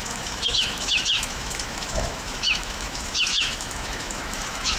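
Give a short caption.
Small birds chirping, with short high chirps in quick clusters throughout, over a faint low rumble.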